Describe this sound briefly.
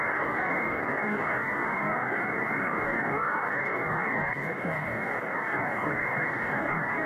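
Single-sideband receiver audio from an SDRplay RSPduo tuned to 1.930 MHz on the 160-metre amateur band: steady, loud band noise hiss cut off sharply at the top and bottom by the receiver's filter, with a weak ham operator's voice faintly buried in it.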